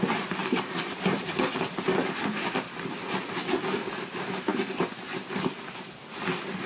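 Miniature dachshund puppy digging at a blanket in its dog bed: soft, irregular scratching and fabric rustling from its paws, with a sharper knock about one and a half seconds in.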